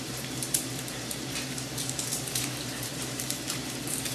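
Diced onions sizzling in hot olive oil in a frying pan, a steady sizzle with scattered light crackles, over a steady low hum.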